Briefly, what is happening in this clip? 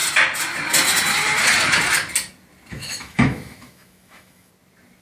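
Flexible chimney-cleaning rod spun by a cordless drill, rattling and scraping against the inside of a steel flue pipe.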